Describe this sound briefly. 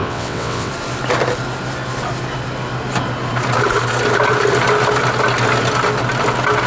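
Self-serve soda fountain in use: a steady low mechanical hum.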